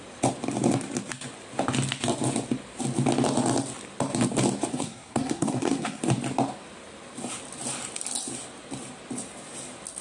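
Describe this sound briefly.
Broken slate pencil pieces and slate powder stirred and raked by hand in a bowl, making a dry, gritty crunching clatter.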